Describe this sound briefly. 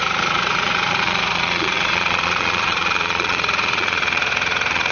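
Small engine of a red rotary power tiller running steadily under load as its tines churn dry soil. The pitch sags and recovers a few times as the tines bite.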